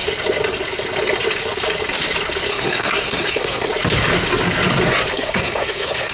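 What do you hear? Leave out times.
Water running steadily, with scattered light knocks and clatter throughout.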